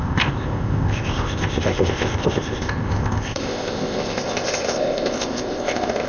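A hand tool scrubbing the surface of an aluminum angle in quick scratching strokes from about halfway on, prepping the metal for a braze with aluminum rods. Before that, a low steady hum with a few light taps.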